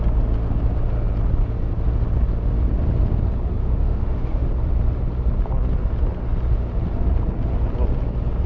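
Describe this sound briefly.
BMW R1200GS boxer-twin motorcycle engine running at a steady road speed on a gravel track, with wind noise on the microphone.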